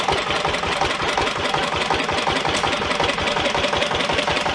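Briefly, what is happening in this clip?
Antique hit-and-miss stationary gas engines running, a steady fast mechanical clatter that carries on without a break.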